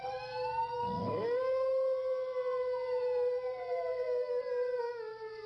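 A dog howling along with a siren: a long, slowly wavering howl held under a siren whose pitch climbs slowly and then falls away.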